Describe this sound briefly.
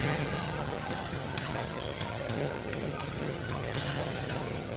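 Volleyballs being hit and bouncing on a hardwood gym floor amid players' chatter.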